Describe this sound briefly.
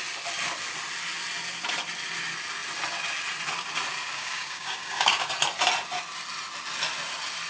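Small motorized toy train running along plastic track: a steady whirring rattle.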